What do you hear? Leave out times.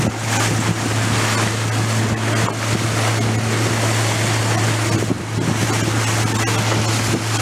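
Motorboat engine running at a steady, unchanging pitch while the small open boat cruises, with water rushing along the hull and wind buffeting the microphone.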